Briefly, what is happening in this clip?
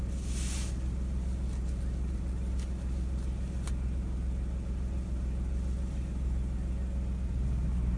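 Car interior noise while driving: steady low engine and road rumble.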